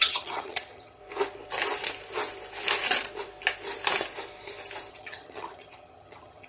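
Walkers potato crisps being bitten and chewed: a run of irregular crunches, thickest between about half a second and four seconds in, then thinning out.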